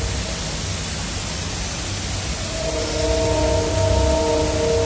Soundscapes > Indoors
ANVSN0006 AMBIANCE. TRAIN IN THE DISTANCE.
Noche. Interior: departamento en la ciudad. Tren en la distancia. Bocina de tren en la distancia. Algún auto pasa. Tranquilo. Grabado con un Moto g32 Producido en Tucumán, Argentina, en 2025 Night. Interior: apartment in the city. Train in the distance. Train horn in the distance. A car passes by. Quiet. Recorded on a Moto g32